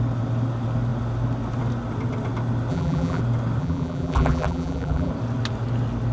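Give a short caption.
A steady low mechanical hum, with a few sharp clicks and knocks from hand tools as wiring is worked on at an air conditioner.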